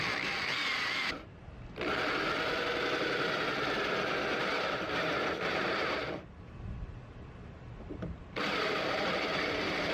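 Electric drill with a small hole saw cutting through the inner layer of a fiberglass hood, run slowly in three bursts of a few seconds with short pauses between.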